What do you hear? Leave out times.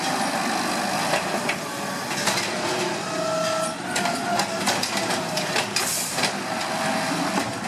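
CNG-powered Peterbilt side-loader garbage truck's engine revving up and down as it runs the hydraulics of its Amrep automated arm.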